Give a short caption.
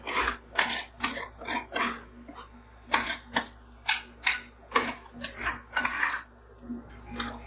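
Metal spatulas scraping and tapping on the frozen steel plate of a rolled-ice-cream pan as a crunchy snack-flecked ice cream base is spread and smoothed into a thin sheet.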